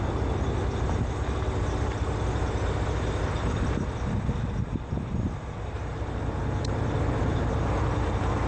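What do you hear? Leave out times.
Diesel engine of a Volvo VHD truck idling steadily with a heavy low rumble, heard close up beside the truck.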